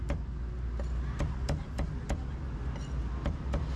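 Cleaver chopping roast pork on a thick round wooden chopping block: a quick, regular run of sharp chops, two to three a second. A steady low rumble runs underneath.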